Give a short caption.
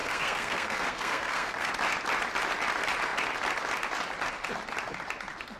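Applause.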